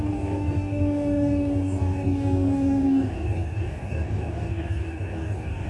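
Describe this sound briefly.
Cabin running sound of a JR East E233-3000 series electric train braking into a station: the motor and inverter whine slides steadily down in pitch as the train slows, over a constant rumble of wheels on rail.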